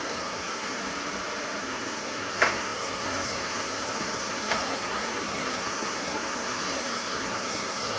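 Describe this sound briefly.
Diesel engines of heavy earthmoving equipment, a dump truck and an excavator, running steadily.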